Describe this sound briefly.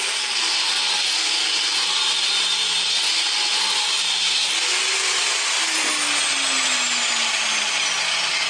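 Angle grinder cutting a chamfer into a steel crankshaft along a cracked, welded joint, with a loud, steady grinding noise.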